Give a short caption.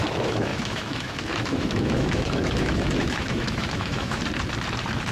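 Wood fire crackling in an open hearth.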